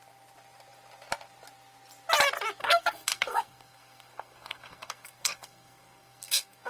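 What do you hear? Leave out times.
Sped-up clicking and clattering of a screwdriver and small screws as the metal case of a MOTU UltraLite audio interface is taken apart: quick clusters of ticks and rattles, broken by a few short, loud warbling squeaks.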